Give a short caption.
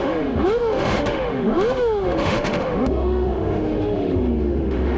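Superbike engine revving hard through the gears.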